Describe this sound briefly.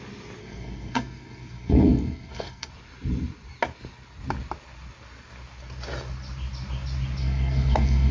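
A metal spoon scraping and clinking against a steel kadai and bowl as thick, sticky pickle is spooned out.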